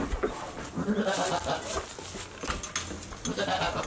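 Goats at close range giving a few short bleats, with rustling and knocking as they move about.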